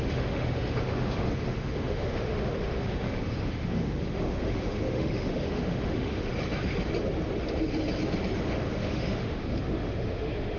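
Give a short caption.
KiwiRail diesel locomotives and rail cars rolling past close by, a steady loud rumble of engines and wheels on the track.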